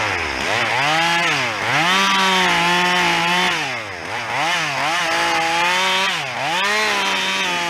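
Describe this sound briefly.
Two-stroke chainsaw cutting wood, its engine pitch sagging under load and climbing again as it revs, over and over.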